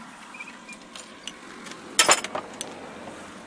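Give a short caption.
Footsteps and the metal tips of trekking poles tapping on stone steps: irregular sharp clicks and knocks.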